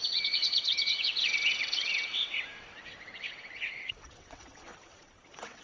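A small songbird singing a rapid run of varied notes and trills, which stops abruptly about three and a half seconds in.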